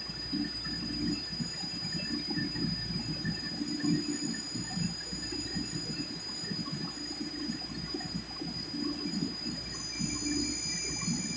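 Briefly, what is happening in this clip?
Schutte 305 Linear CNC tool and cutter grinder running a grinding cycle under coolant spray: a steady wash of spraying coolant and machine noise, with a thin, steady high-pitched whine.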